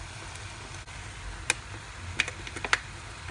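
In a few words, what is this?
plastic tray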